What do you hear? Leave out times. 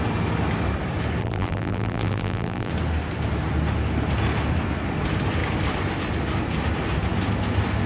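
Scania K230UB city bus heard from inside the cabin while under way: its rear-mounted diesel engine runs steadily under road and body noise.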